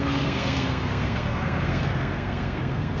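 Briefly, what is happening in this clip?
Air-cooled Deutz F4L912 four-cylinder diesel of an Otokar M-2000 minibus running steadily while the bus is under way, heard from inside the cab at the front.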